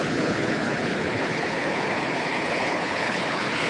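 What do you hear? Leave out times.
Surf breaking on a sandy beach.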